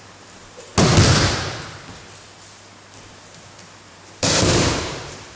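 Two heavy breakfalls slamming onto the dojo mats about three and a half seconds apart, a thrown partner's body and arm slapping down hard, each echoing for about a second.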